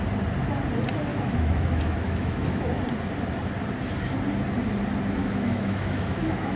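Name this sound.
room noise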